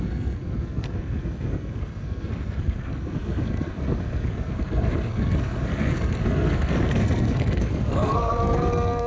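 Strong wind buffeting the microphone: a loud, continuous low rumble. Near the end a held, pitched tone with overtones sounds for about two seconds, then drops in pitch and stops.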